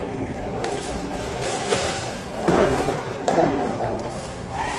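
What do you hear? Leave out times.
Metal shopping cart rolling over a ribbed rubber entrance mat amid footsteps and indistinct voices.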